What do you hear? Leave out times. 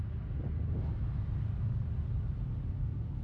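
A steady low rumble of an engine running.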